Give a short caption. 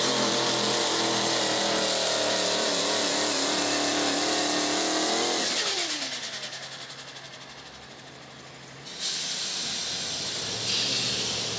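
Turbocharged pro stock diesel pulling truck at full throttle.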